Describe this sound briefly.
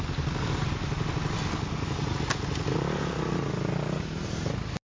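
Motocross dirt bike running hard with a dense, rumbling roar and a clatter of thrown dirt.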